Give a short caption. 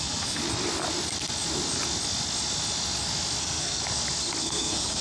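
Steady, high-pitched chorus of insects chirping, with a few faint ticks over it.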